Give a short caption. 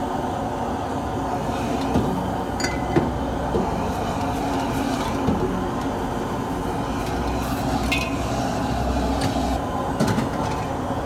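Metal ladle scraping and clinking in a wok over a gas burner, over a steady roar of flame and cooking. There are a dozen or so sharp clinks, a couple of them ringing briefly.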